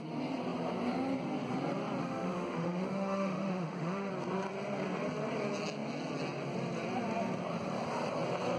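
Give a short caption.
Engines of several dirt-track race cars running hard around a speedway oval, loud and continuous, their pitch rising and falling as the cars accelerate and back off through the laps.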